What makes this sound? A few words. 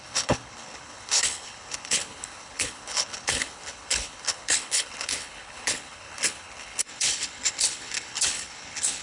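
knocking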